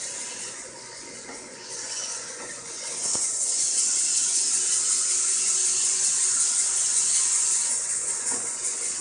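Roomba robot vacuum running, a steady whirring hiss that gets louder about two and a half seconds in and eases a little near the end.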